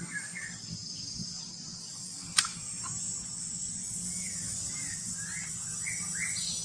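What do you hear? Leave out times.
Outdoor insect chorus, a steady high-pitched shrill drone.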